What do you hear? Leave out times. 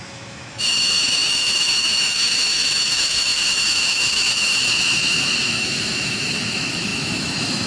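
Taxiing military jets, heard in several edited shots. First an A-10 Thunderbolt II's TF34 turbofans run with a steady whine. After cuts it drops quieter for a stretch.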